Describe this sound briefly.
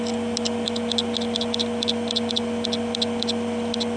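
Kitchen knife dicing green pepper on a plastic cutting board.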